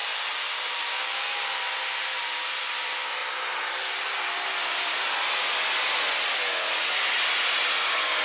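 Multi-engine unlimited modified pulling tractor running at full throttle as it pulls the sled down the track: a loud, dense, raspy engine noise whose pitch wavers, growing a little louder about halfway through.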